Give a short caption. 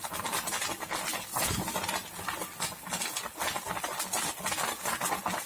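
Thick milk custard with vermicelli bubbling in a saucepan at the boil.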